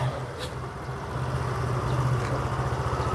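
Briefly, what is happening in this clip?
Motor vehicle engine running steadily while riding along, with road and traffic noise.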